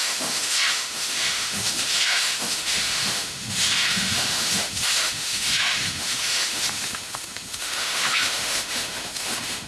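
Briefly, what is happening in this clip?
Coffee beans being scooped by hand into a woven plastic sack: a dense, continuous rustling shuffle of beans sliding and dropping, with the sack's plastic crinkling and sharper strikes now and then.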